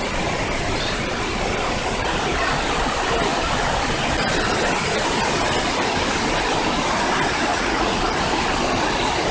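Rushing white water of a river's rapids pouring over boulders, a steady, loud, even rush with no break.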